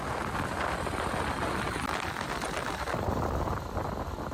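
Wind rushing over the microphone in a moving vehicle, over a steady low road rumble.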